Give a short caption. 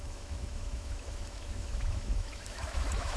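Small waves lapping in shallow seawater, with wind buffeting the microphone as a low rumble.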